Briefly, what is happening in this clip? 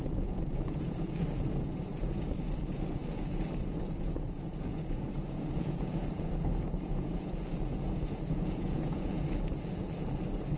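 Steady wind rush on the microphone mixed with the rumble of a mountain bike riding at speed over an off-road track.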